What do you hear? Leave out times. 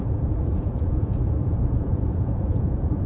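A car driving: steady low road and engine rumble with no change in pace.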